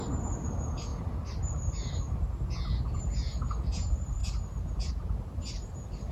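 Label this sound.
bird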